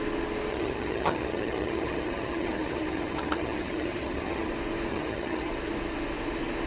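Steady electrical hum from a vibrating-reed frequency meter and its audio transformer, driven by a signal generator at around 410–420 Hz; a second, higher tone fades out about one and a half seconds in as the frequency is turned down. A few faint clicks come from the generator's knob and buttons.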